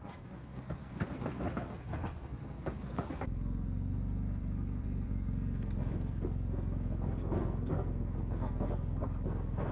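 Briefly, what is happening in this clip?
Motorcycle running with a continuous clattering rattle.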